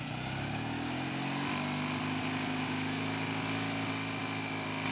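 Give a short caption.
Hot BSA A65 650 cc parallel-twin engine revved up from idle and held steady at about 3000 rpm.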